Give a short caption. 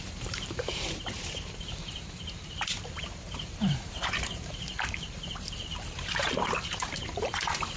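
Hands splashing and groping in a shallow muddy puddle while catching fish, with scattered sharp splashes and clicks of water. Underneath runs a steady high-pitched chirring of night insects.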